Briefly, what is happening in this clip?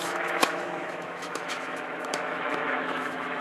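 A steady engine drone of several layered tones, with sharp tennis racket-on-ball hits over it.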